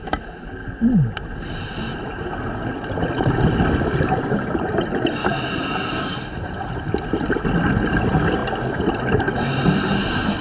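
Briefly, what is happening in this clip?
Scuba regulator exhaust bubbles heard underwater.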